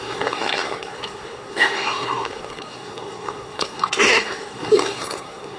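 Calico cat meowing, a short call that bends in pitch about one and a half seconds in, with scattered light clicks and rustles around it and a louder noisy burst about four seconds in.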